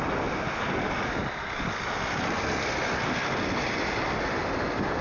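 Wind buffeting the microphone of a camera travelling along a road, a steady rushing rumble with road noise underneath.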